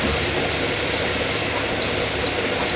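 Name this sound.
ambience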